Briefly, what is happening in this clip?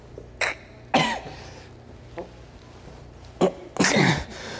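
A man coughing and clearing his throat in a run of short loud coughs, right after gulping a vial of fizzy soda.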